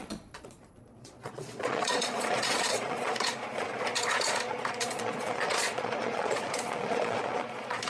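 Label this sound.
ice dispenser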